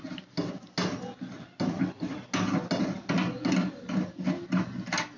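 Screwdriver and fingers working at wire terminals inside a microwave oven's sheet-metal casing, disconnecting the leads around the magnetron: a run of short, irregular clicks and scrapes, about two or three a second, with a brief pause near the end.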